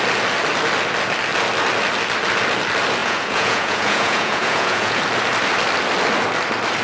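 A long string of firecrackers going off in a rapid, continuous crackle of bangs, broken by a split-second gap near the end.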